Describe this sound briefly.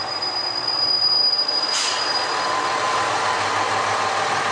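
Diesel railcar pulling into the station.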